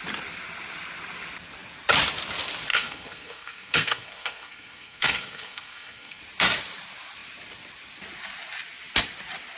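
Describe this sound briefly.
A machete chopping into a green bamboo stalk.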